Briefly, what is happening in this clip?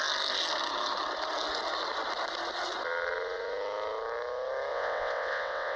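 Two car engine recordings back to back.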